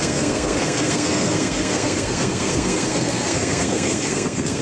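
Steady rumble of a vehicle moving along a road: engine and tyre noise.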